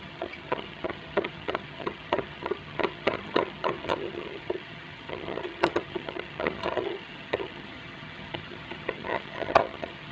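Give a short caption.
Screwdriver turning screws out of a Philips blender's plastic base: long runs of small quick clicks, with a few sharper knocks as the plastic housing is handled.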